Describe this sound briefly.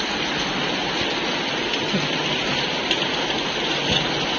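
Steady rain falling: an even, continuous hiss with a few faint drip taps.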